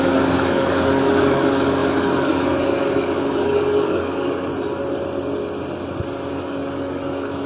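Diesel engine of an Ashok Leyland 3118 twelve-wheel truck running steadily as the truck passes close by and pulls away up the climb. The sound fades and grows duller over the second half. The truck is perhaps in a low crawler gear for the ghat.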